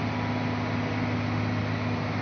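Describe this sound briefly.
Wirtgen W 195 cold milling machine working on the road, its heavy diesel engine running with a steady deep drone.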